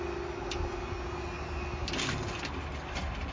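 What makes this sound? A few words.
barrier motor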